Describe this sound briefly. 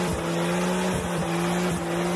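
A 4x4's engine revving hard again and again, its pitch rising and falling several times.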